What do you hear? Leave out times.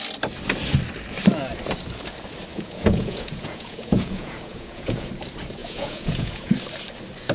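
Wind buffeting the microphone and water rushing along a small sailboat's hull as it comes about in gusty wind, with scattered knocks and rattles from the rigging and lines.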